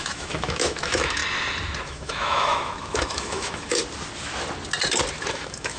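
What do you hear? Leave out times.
A man weeping: ragged sobbing breaths.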